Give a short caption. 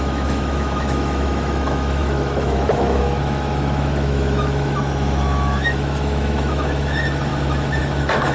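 Moffett truck-mounted forklift's engine running steadily, heard from the driver's seat as the machine works.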